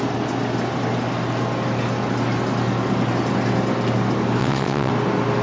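Steady low hum of grocery-store refrigerated display cases, with one sharp click near the end.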